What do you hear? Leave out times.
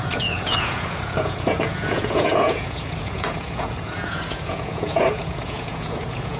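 Tamarind sauce bubbling in a frying pan while split lobster tails are laid in, their shells knocking and clattering against the pan and each other at irregular moments.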